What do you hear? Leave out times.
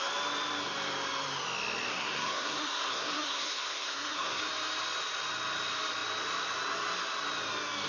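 Power tools cutting PVC pipe.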